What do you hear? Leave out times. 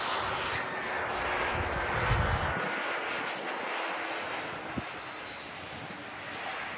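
Business jet's turbofan engines on final approach and landing: a steady jet rush with a faint whine that slowly falls in pitch.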